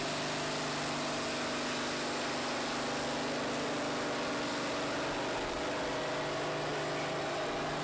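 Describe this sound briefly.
John Deere 7700 tractor's six-cylinder diesel engine running under load as it drags a weight-transfer pulling sled: loud and steady.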